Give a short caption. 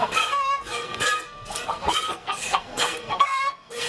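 Chickens clucking repeatedly, short calls one after another, with sharp squirts of milk hitting a stainless steel pail as a dairy goat is milked by hand.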